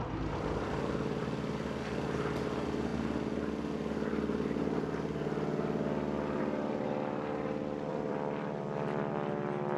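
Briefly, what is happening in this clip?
Lockheed P-38 Lightning's twin Allison V-12 piston engines droning in a flypast, the engine pitch sliding as it passes.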